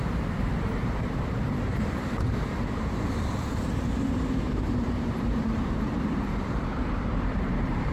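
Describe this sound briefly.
Street traffic in a city.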